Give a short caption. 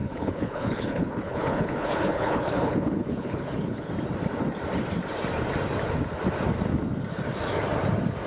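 Steam-hauled train running by, a continuous rush and rumble from the locomotive and its carriages.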